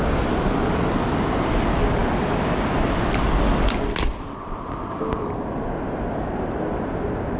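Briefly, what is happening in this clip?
Mountain stream water rushing steadily.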